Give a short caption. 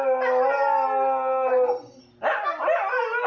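Siberian husky howling in long drawn-out notes that glide and waver in pitch.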